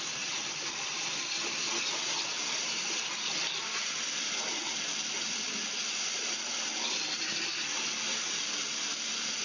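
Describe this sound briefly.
Abrasive water jet cutter's high-pressure jet giving a steady high hiss as it cuts through 20 mm Corten steel plate.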